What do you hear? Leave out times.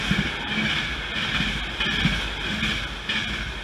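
Passenger train passing through a station at speed.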